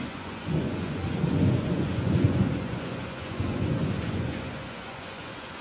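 Steady rain with a rolling rumble of thunder that builds about a second in, swells twice, and dies away near the end.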